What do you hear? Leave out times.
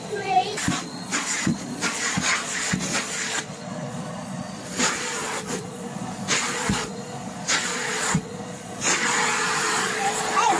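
Henry vacuum cleaner running: a steady hum with bursts of rushing suction noise as the hose nozzle is pushed over carpet.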